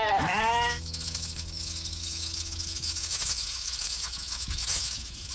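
An animal's bleating call, wavering in pitch and breaking in two, ending about half a second in. It is followed by a crackling, rustling noise of many small clicks.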